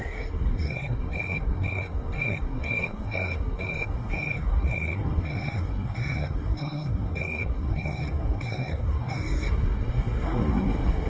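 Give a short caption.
Flymaster paragliding variometer beeping its climb tone.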